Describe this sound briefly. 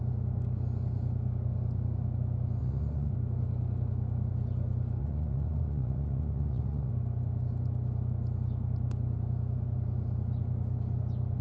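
Steady low hum of an engine idling, unchanging throughout.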